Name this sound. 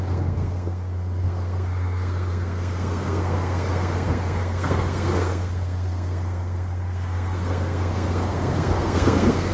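ocean waves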